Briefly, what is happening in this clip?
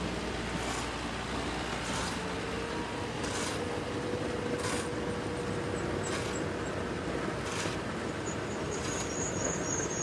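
Diesel construction machinery running steadily.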